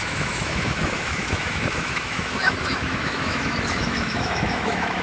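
Wind rushing over the phone's microphone, with tyre and road noise from bicycles rolling along a paved road. A faint low steady hum comes in near the end.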